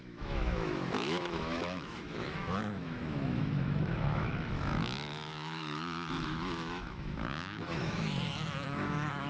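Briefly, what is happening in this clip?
Dirt bike engines revving up and backing off as they are ridden around a motocross track, the pitch climbing and dropping again and again.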